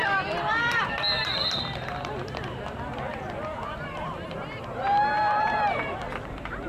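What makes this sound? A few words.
crowd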